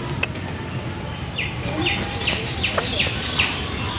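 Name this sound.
outdoor ambience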